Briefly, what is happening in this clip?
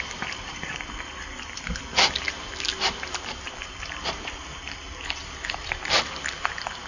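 Two cats eating sushi rolls off plates: close, wet chewing, licking and smacking with scattered small clicks.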